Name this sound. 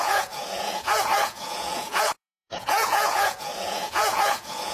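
dog bark imitation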